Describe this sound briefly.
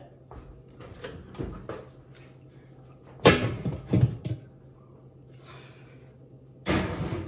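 A speckled enamel roasting pan going back into the oven.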